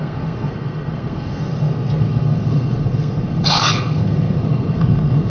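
Steady low drone of a car's engine and tyres heard from inside the cabin while driving. About two-thirds of the way through there is one brief hiss.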